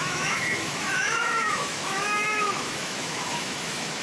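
A cat meowing three times, faintly.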